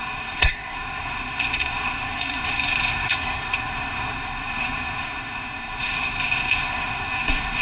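A single sharp snap with a brief ring about half a second in: a glue-dipped wooden toothpick being snapped off in a stripped screw hole in a door jamb. Faint scratching and a few light clicks follow as the hole is packed.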